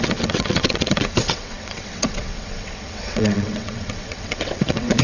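Computer mouse clicking: a quick run of clicks at first, one sharp click about a second in, and a double click near the end as folders are opened.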